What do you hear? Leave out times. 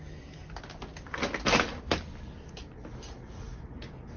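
Light knocks and clatter of junk underfoot while walking through a cluttered room.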